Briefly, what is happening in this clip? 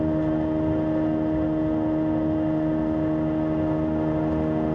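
Airbus A320 cabin noise in flight: the steady drone of the jet engines, with several steady humming tones over a low rumble.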